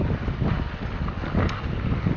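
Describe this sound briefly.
Wind buffeting the microphone over the rumble of an electric mountain bike's tyres rolling along a dirt trail, with frequent short knocks and rattles as the bike goes over bumps.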